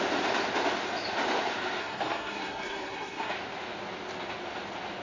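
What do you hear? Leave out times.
Kintetsu electric commuter train running through the station at speed, wheels clicking over the rail joints.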